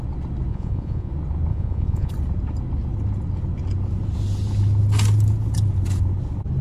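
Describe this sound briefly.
Eating sounds from fried chicken: short chewing and biting clicks over the steady low rumble of a car cabin.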